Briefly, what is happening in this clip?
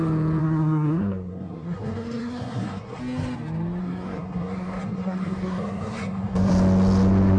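Nissan S13/S14 drift cars' engines at high revs with tyre squeal, over several cut-together shots, the engine notes rising and falling.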